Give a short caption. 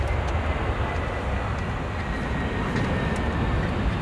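Twin IAE V2500 jet engines of an Airbus A320 on its landing rollout.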